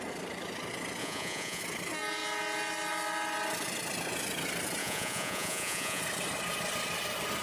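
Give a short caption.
Rail King toy train set running on its track.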